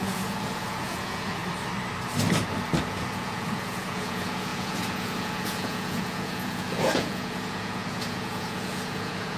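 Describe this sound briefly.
Inside a Van Hool NewA309 city bus, its MAN D0836 diesel engine idles steadily.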